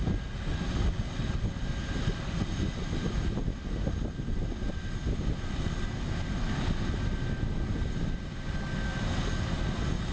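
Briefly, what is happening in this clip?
Airbus AS365 N3 Dauphin helicopter running on the ground: its twin Turbomeca Arriel 2C turboshaft engines drive the turning main rotor and fenestron tail rotor in a steady, loud rush of turbine and rotor noise, with faint whines that slowly fall in pitch. This is an engine ground run after preventive maintenance.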